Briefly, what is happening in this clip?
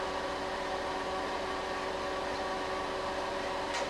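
Slide projector running with a steady fan-and-motor hum.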